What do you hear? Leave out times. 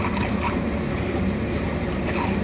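Floating jet aerator running steadily: its motor hums under the constant rushing and splashing of the aerated water jet churning the channel.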